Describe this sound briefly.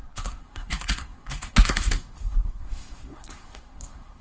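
Typing on a computer keyboard.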